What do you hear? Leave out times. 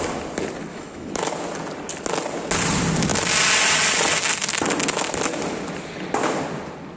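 A 4-inch aerial firework shell (sky shot) going off.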